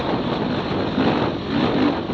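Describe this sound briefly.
Off-road motorcycle engine pulling hard at speed, its note swelling and easing with the throttle, under heavy wind rush on the microphone, with scattered short clicks and knocks.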